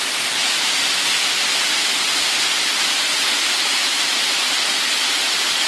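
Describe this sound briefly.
Small waterfall pouring over a rock ledge and splashing onto the rocks below: a steady, unbroken rush of falling water.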